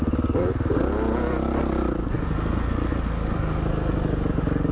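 Kawasaki KX450 four-stroke motocross engine heard from on board, running under throttle round the track. The revs rise and fall in the first couple of seconds, then run steadier.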